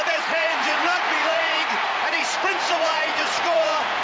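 Large stadium crowd cheering in a loud, steady roar, with a man's voice calling out over it.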